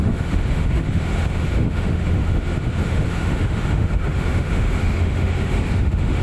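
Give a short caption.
Ride noise from inside a moving small vehicle: its engine running, with wind on the microphone.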